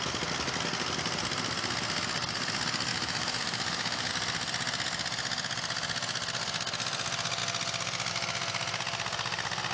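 Tractor diesel engine running steadily with a fast, even chugging.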